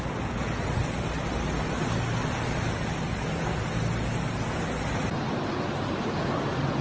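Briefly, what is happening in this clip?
Steady rushing noise of water from flooded streets.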